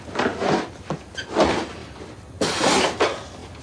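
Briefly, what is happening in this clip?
Hurried household clatter: a run of thumps, knocks and rustling as things are stuffed into a closet and its door is worked.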